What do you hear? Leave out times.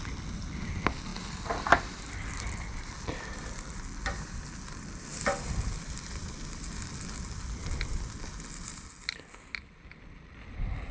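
Butter-basted softshell crabs sizzling steadily on a hot charcoal grill grate, with scattered clicks of metal tongs against the grate.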